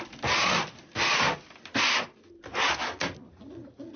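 Scraping strokes across a pigeon loft floor: about five quick strokes that stop about three seconds in.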